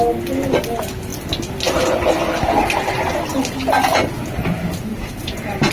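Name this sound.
pouring water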